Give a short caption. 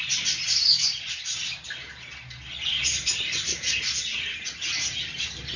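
Small birds chirping and twittering continuously, many short high calls overlapping, with rustling.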